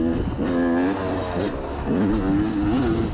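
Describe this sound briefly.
Yamaha YZ250 two-stroke dirt bike engine revving up and down as the rider works the throttle, the pitch swinging repeatedly.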